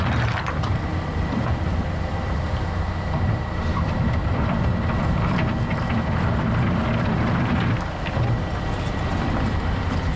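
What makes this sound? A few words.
excavator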